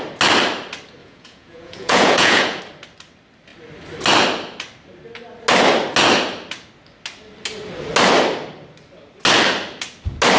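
Glock pistol firing a string of about eleven shots at an uneven pace, some in quick pairs, each shot a sharp crack that rings on in the indoor range.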